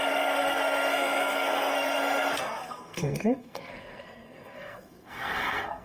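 Handheld heat gun blowing steadily with a motor whine, shrinking heat-shrink tubing over a soldered wire joint. It cuts off with a click about two and a half seconds in and the whine falls away, followed by light rustling of the wires being handled.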